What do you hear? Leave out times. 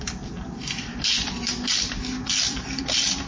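A ratchet wrench clicking in short bursts as a bolt is tightened down on a winch mounting plate.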